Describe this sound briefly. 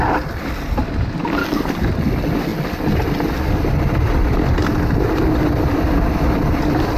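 Off-road motorcycle engine running steadily, with wind buffeting the microphone.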